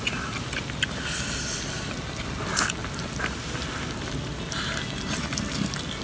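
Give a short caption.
A person eating hot-pot food: chewing with faint clicks and a few short slurping sounds, over a steady low rumble.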